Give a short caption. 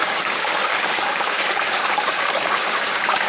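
Small spring creek trickling and splashing down a little cascade between rocks: a steady babble of running water with small splashes scattered through it.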